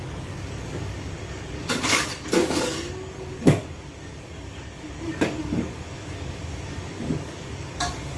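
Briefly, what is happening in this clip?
Kitchenware being handled: dishes, pots and utensils clinking and knocking in scattered clicks.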